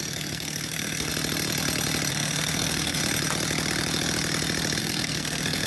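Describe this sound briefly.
Stihl two-stroke chainsaw just started from cold.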